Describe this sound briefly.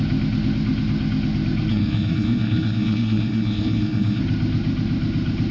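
Ford Explorer's engine exhaling through a Spintech 2.5-inch X-pipe and dual Spintech Super Pro Street mufflers. It idles steadily and is revved up and let fall back to idle several times: a short rev, two longer ones.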